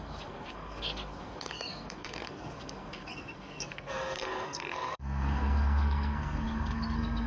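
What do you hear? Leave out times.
Small aviary finches and canaries chirping.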